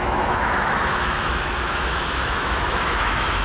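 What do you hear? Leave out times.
Freight train with diesel-electric locomotives running: a steady engine drone over a low rumble.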